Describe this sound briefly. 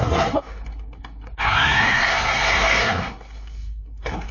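Small electric motors of a tracked toy Nerf blaster whirring.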